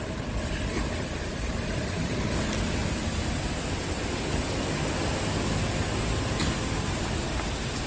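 Scania R450's 13-litre inline-six diesel idling with a steady low rumble, with one sharp click about six and a half seconds in.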